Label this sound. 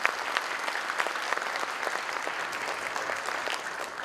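applause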